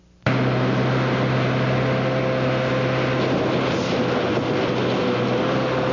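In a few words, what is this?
haul truck engine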